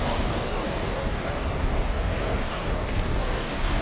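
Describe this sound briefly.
Surf washing over the jetty rocks and around a grounded catamaran's hulls, with wind rumbling steadily on the microphone.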